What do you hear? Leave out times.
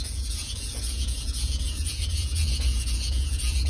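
Japanese kitchen knife being sharpened on a wet whetstone: repeated back-and-forth scraping strokes of steel on stone, with a low rumble underneath.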